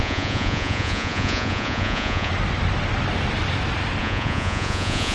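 Steady city street ambience: a constant hiss of road traffic with a low hum beneath it.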